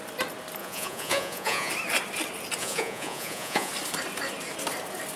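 Hollow plastic ball-pit balls knocking and rustling against each other as they are pushed and stirred, a patter of irregular light clicks.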